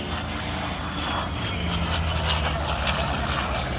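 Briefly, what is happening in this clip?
Douglas A-1 Skyraider's large radial engine and propeller droning as it makes a low flyby.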